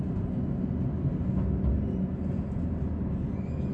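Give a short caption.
Tram running on its rails with a steady low rumble from the wheels and track.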